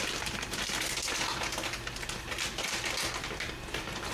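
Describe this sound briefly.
Plastic wrapper of a pack of frozen chicken breast steaks crinkling and rustling in short bursts as a patty is taken out.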